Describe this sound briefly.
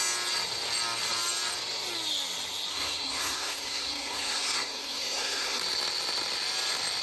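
A power tool cutting through material, its pitch wavering as it works under load.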